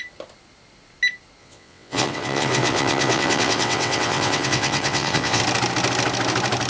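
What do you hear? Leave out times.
Two short high beeps.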